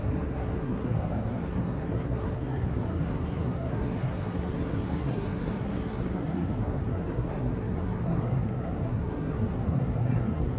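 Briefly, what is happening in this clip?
Steady rumble of sea breeze on the microphone over breaking surf on a beach.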